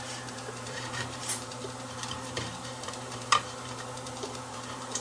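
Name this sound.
multimeter probes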